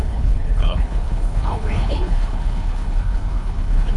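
Steady low rumble of road and engine noise inside a moving car's cabin, with faint voice sounds around the middle.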